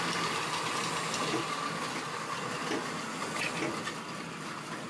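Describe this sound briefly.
Model railway train running along the track, its motor and wheels whirring.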